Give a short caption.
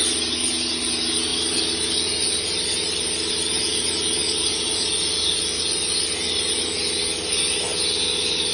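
Kärcher K3 Power Control pressure washer running steadily: an even motor-pump hum under the hiss of the water jet from the variable lance on its soft, low-pressure setting.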